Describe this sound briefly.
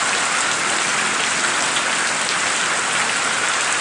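Rain falling into a muddy puddle.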